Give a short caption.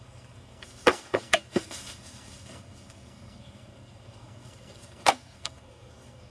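Sharp clicks and knocks in small clusters over a steady low hum.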